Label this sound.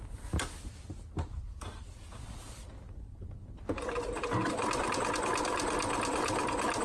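sewing machine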